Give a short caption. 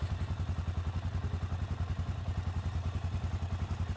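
Single-cylinder four-stroke ATV engine idling, a steady, even low putter.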